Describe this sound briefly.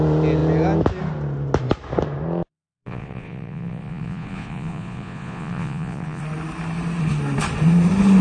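Rally car engine revving hard on a gravel road, its pitch climbing through each gear and dropping at each shift or lift, over and over.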